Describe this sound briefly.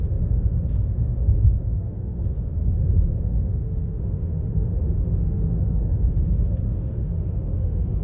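Car driving on a paved road, heard from inside the cabin: a steady low rumble of tyres and engine, with a few faint clicks.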